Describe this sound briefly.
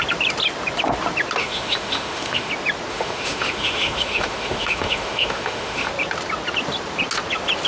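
A small flock of young chickens clucking and making short high chirping calls while they feed, with scattered sharp taps from beaks pecking at the food tray.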